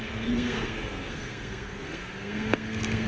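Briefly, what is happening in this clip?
Jet ski engine running hard at speed across choppy water, a steady high note that drops and climbs back as the throttle is eased and reopened.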